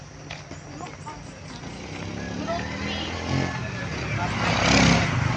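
A motor vehicle's engine approaching and passing close by, growing louder through the second half and loudest about four and a half seconds in.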